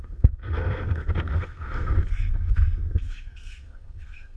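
Macaque giving short squawking calls, over wind rumble, with a knock on the kayak about half a second in.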